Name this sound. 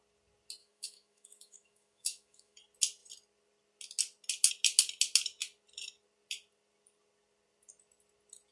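plastic packaging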